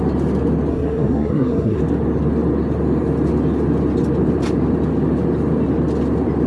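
Airbus A320-family airliner cabin in flight: a steady, loud, deep drone of jet engines and airflow, heard from a window seat over the wing. A faint tick sounds about halfway through.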